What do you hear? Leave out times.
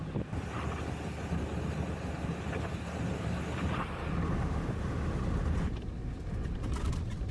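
Road noise inside a moving car's cabin: a steady engine drone and tyre rumble.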